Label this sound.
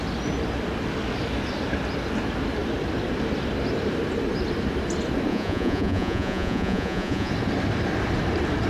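tram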